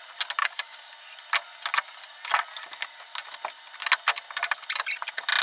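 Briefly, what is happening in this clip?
Carpentry on wooden boards: a fast, irregular run of sharp knocks and clacks from nails being driven with a nail gun and planks being struck and handled.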